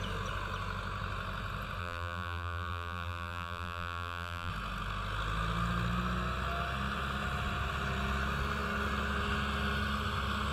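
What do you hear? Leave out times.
Kubota M6040SU tractor's diesel engine running steadily under load while it drives a rear rotary tiller through the soil.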